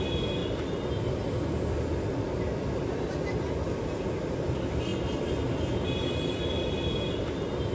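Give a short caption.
Busy roadside ambience.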